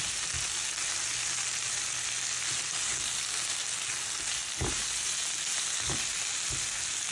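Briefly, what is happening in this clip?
Sliced zucchini, onion, spinach and bell pepper sizzling steadily in a nonstick frying pan, with scattered light clicks and scrapes from a spatula stirring them.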